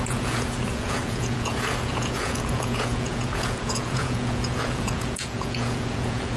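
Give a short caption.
Close-miked mouth sounds of eating a chocolate caramel soft-serve sundae: scattered wet lip smacks and tongue clicks, over a steady low hum.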